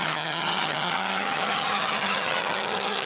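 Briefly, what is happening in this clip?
Car doing a burnout: the engine revs up and is held high and steady while the spinning tires squeal and smoke.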